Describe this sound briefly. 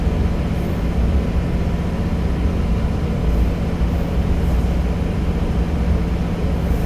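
Diesel railcar running steadily through a long tunnel, heard from inside the car: a continuous low rumble of engine and wheels on rail, with a steady hum and now and then a faint, brief high squeak.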